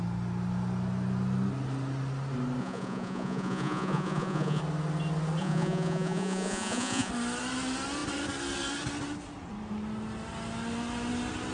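Cars accelerating at full throttle side by side in a roll race, heard from inside one of the cars. The engine note climbs through the gears, dropping back at several upshifts.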